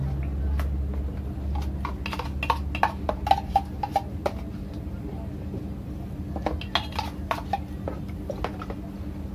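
Metal tin can of condensed milk clinking and tapping against a plastic food container as the milk is poured and shaken out of it, in two clusters of short knocks. A steady low hum runs underneath.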